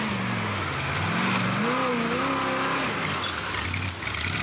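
Formula Offroad car's engine revving hard as it climbs a steep dirt hill, its pitch dropping, climbing and wavering as the throttle is worked, over the rough noise of spinning tyres throwing gravel. A sharp click sounds near the end.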